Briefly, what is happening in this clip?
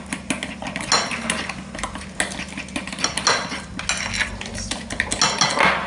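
A spoon stirring a thick gram-flour batter in a glass bowl, scraping and ticking against the glass, with a few sharper clinks spread through.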